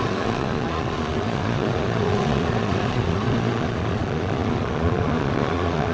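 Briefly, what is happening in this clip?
A field of FASTRAK crate late model dirt race cars running laps together, their crate V8 engines making a dense, continuous sound of many engines at once, swelling a little and easing as the pack moves around the oval.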